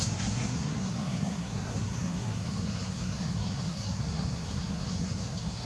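A steady low rumble with a faint thin high whine entering about two and a half seconds in.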